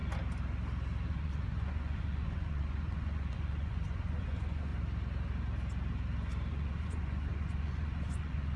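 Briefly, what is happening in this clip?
Old logging transport tractor's engine running steadily with a low, even hum as it slowly pulls a loaded passenger wagon.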